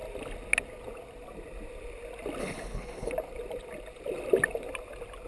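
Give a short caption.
Choppy sea water splashing and sloshing against a boat's hull right at the camera.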